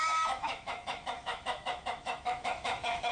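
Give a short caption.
A chicken squawking.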